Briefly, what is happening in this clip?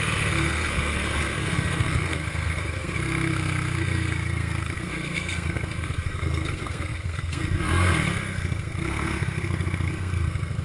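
Small single-cylinder ATV engine running under way on a rough dirt road.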